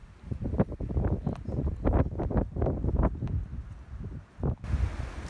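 Wind buffeting the microphone with a low, uneven rumble, mixed with rustling and a scatter of short soft knocks.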